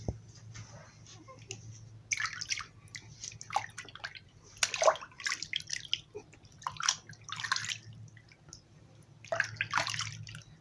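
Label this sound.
bath water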